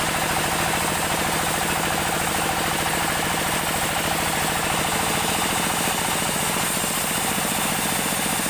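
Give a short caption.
Band sawmill running steadily, its blade cutting lengthwise through a large acacia log.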